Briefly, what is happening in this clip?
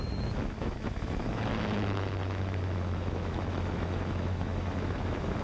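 3DR Solo quadcopter's electric motors and propellers humming steadily, heard from the onboard camera over a rushing noise.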